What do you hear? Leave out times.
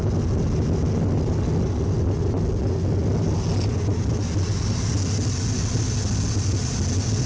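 Foundry furnace burner and blower running with a steady low roar just after the furnace has been lit.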